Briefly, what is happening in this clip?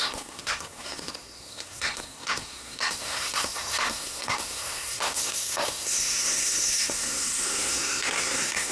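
Bicycle inner tube hissing as air escapes through a hole poked in it, because its valve is clogged with something gooey.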